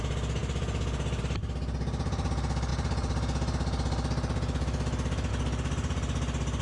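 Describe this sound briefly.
Outrigger boat's engine running steadily, a loud, fast, even pulse heard from on board.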